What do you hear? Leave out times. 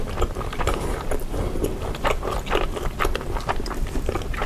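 Close-miked biting and chewing of a large grilled tteok-galbi, a Korean minced-beef patty, eaten by hand: many short, wet clicks of mouth and meat throughout.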